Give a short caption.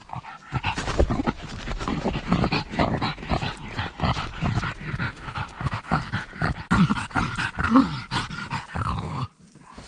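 A pug breathing hard and noisily as it hikes, heard very close from a camera mounted on its harness; the breathing has the snuffling, snort-like quality of a flat-faced breed.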